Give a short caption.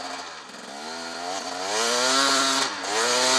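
Husaberg TE 300's two-stroke single-cylinder engine revving hard as the bike accelerates away.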